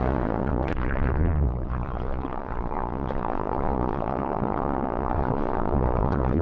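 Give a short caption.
Wind buffeting the microphone and water rushing as a surfboard rides a wave.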